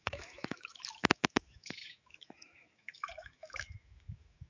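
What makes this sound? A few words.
water splashing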